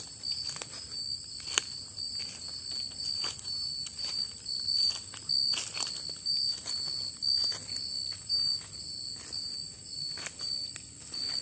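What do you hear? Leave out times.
Footsteps on dry leaf litter, irregular steps through forest undergrowth, over a steady chorus of night insects: a high pulsing trill and a higher continuous whine.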